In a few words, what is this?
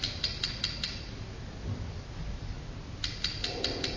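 text display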